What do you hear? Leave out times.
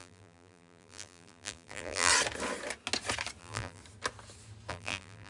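Scrapbook paper being cut into panels and handled.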